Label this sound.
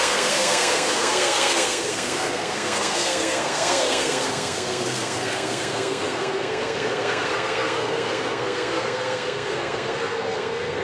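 race car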